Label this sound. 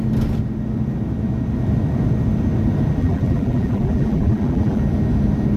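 bus engine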